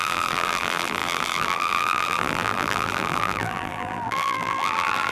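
Wooden roller coaster train (the Giant Dipper) rattling and rumbling along its track at speed, with long high-pitched squeals held over the noise; the sound breaks off briefly about three and a half seconds in.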